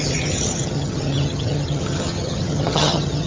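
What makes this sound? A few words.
birds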